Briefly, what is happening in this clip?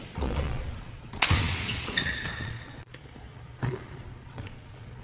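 A basketball bouncing on a hardwood gym floor.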